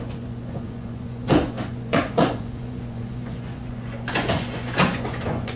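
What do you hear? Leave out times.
Several sharp knocks and clatters of things being handled and set down.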